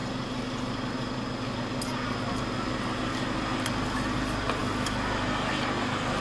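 Restaurant background: a steady hum that swells a little from the middle on, with a few light clinks of spoons and dishes.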